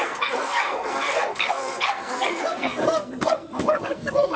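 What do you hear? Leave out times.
Chimpanzees calling: a continuous run of short, overlapping hoots and barks from several animals.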